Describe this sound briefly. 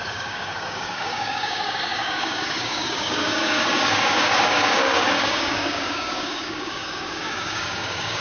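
Radio-controlled scale Mil Mi-24 Hind model helicopter flying past, its engine and rotor sound running steadily.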